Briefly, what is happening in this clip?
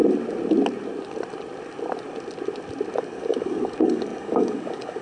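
Underwater water noise picked up by a waterproof compact camera's sealed microphone.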